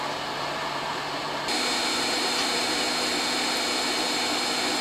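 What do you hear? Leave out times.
Hot air rework station blowing onto a surface-mount chip to melt its solder so it can be reworked.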